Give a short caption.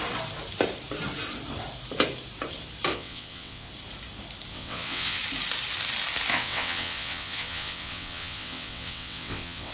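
Vegetables stir-frying in a steel wok: a metal ladle clanks and scrapes against the wok many times over a steady sizzle. The sizzle swells louder several times, most strongly late on.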